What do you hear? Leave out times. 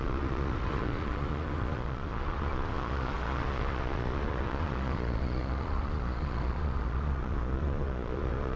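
Steady road and engine noise of a car driving.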